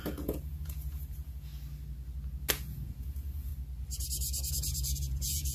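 A single sharp click about two and a half seconds in, then, from about three and a half seconds in, the scratchy rub of an alcohol marker's nib stroking across glossy photo paper.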